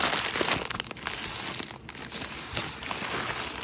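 Plastic bubble mailer crinkling and crackling as it is handled and opened, loudest in the first second and then softer, with scattered sharp crackles.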